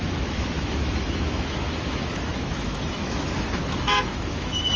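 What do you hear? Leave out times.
A convoy of cars and pickup trucks driving slowly past on a dirt road, engines and tyres making a steady low rumble.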